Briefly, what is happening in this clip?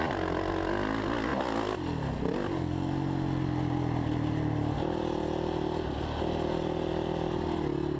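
2007 Yamaha YFZ450 quad's single-cylinder four-stroke engine running hard on a dirt track. It is heard close up from the onboard camera.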